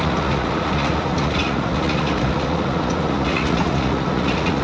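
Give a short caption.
Scania N94UD double-decker bus under way, heard from the upper deck: the steady drone of its nine-litre five-cylinder diesel under a constant wash of road and tyre noise with body rattles.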